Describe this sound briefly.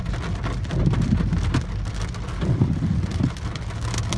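Heavy rain drumming on a Peugeot 408's roof and windshield, heard from inside the cabin.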